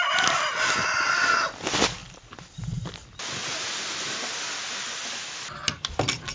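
A rooster crowing once, a long call of about two seconds near the start. It is followed by a steady rushing noise and a few sharp knocks near the end.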